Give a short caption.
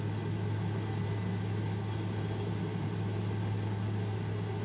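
Helicopter cabin noise: the steady drone of the engine and rotor, with a strong low hum.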